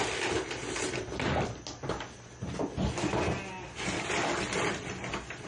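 Rustling and clattering as alfalfa pellets are scooped from a feed bin into a plastic bowl, with a sharp knock about one and a half seconds in.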